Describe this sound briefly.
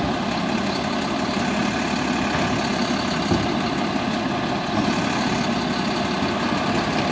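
Mack LR garbage truck's engine running as the truck pulls up to the curb.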